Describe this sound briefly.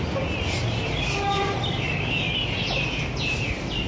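Outdoor garden ambience: small birds chirping over a low steady hum.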